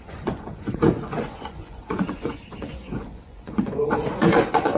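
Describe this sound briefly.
Hands working at a plastic push-in clip and the fender liner in a 4Runner's engine bay: scattered knocks and clicks of plastic being handled.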